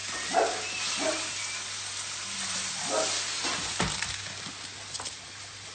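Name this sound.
puppy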